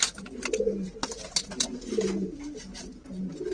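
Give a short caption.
Domestic pigeons cooing over and over, low warbling calls one after another, with scattered sharp clicks.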